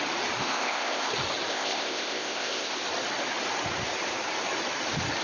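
Shallow stream of water rushing and splashing over rock ledges and boulders, a steady rush. A few soft low bumps sound under it.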